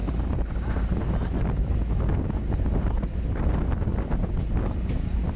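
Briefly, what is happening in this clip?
Motorboat running under way, with heavy wind buffeting the microphone.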